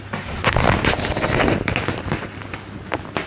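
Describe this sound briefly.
Irregular bursts of scratching, rustling and sharp clicks from a pet grey squirrel scrambling about a kitchen worktop, in a few clusters.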